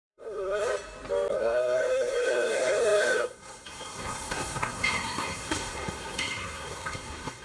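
Steam locomotive 'Skookum', a Baldwin 2-4-4-2 Mallet, sounding its chime steam whistle: a short toot, then a long blast of about two seconds that cuts off sharply. After that comes the locomotive's steam hiss and working noise with a bell ringing.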